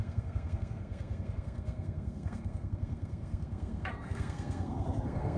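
Skid steer's engine idling steadily with a fast, even low throb, with a brief high squeak about three and a half seconds in.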